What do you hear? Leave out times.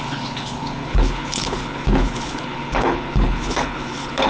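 Bagel dough being pressed and flattened by gloved hands on a stainless steel worktable: scattered soft pats and taps.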